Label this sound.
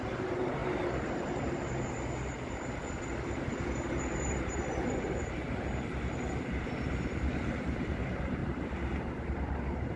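truck engine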